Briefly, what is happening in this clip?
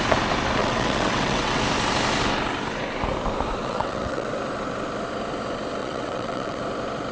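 Diesel camper vehicles driving slowly over loose gravel, engine running with tyre noise on the stones.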